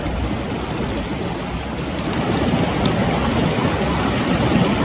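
Clear mountain stream flowing over rocks and gravel: a steady rush of water that grows a little louder about halfway through.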